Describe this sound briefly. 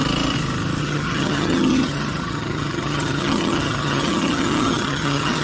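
Off-road motorcycle engine racing along a trail, revving up and down constantly through the throttle changes.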